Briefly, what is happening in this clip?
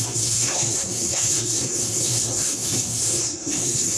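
A cloth wiping marker writing off a whiteboard, with faint, repeated rubbing strokes.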